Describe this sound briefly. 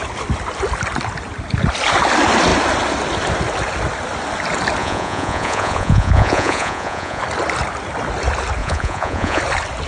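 Small waves lapping and breaking in shallow water at the shoreline.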